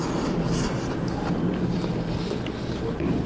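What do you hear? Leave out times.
Close-miked eating: a man chewing and biting mouthfuls of mutton biryani and a cucumber slice, with many sharp wet mouth clicks and smacks scattered throughout, over a steady low hum.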